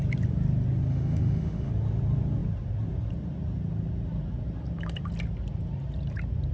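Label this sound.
rumble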